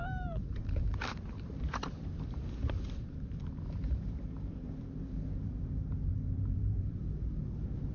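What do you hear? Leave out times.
Cat purring steadily as its head is stroked.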